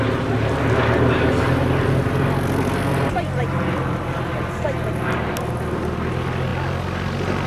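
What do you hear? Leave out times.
A fading whoosh.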